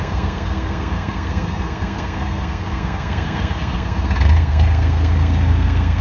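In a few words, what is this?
combine harvester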